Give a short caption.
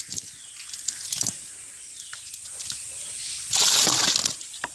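Fish flapping and a wet cast net being pulled and rustled by hand in the mud, in irregular short rustles and clicks.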